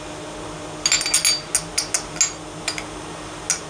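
Small aluminium part being pressed and rocked in a machine vise: a quick run of light metal clicks and taps as it shifts against the vise jaws and parallels, then two more single clicks. This is a check for rocking in the part's seating, which was suspected to come from a burr.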